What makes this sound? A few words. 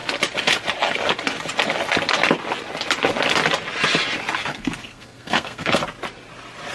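wrapping paper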